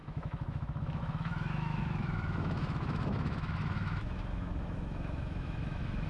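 Motorcycle engine running steadily at cruising speed, heard from the rider's seat, its low exhaust note pulsing evenly. A faint thin high tone sits over it in the second half.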